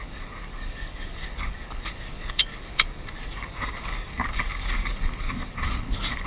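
Rustling and handling noise from the tent's fabric and cords as a person moves about, with two sharp clicks about two and a half seconds in. Near the end, a low rumble on the microphone and steps into snow.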